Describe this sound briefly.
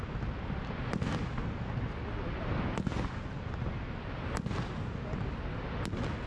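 Fireworks shells bursting in the sky.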